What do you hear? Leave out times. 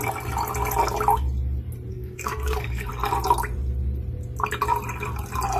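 Water pouring in a steady stream into a stainless steel gooseneck kettle as it is filled by weight.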